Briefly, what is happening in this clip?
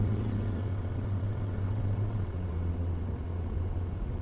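BMW 135i's N54 twin-turbo straight-six running under way, heard from inside the car with road and tyre noise.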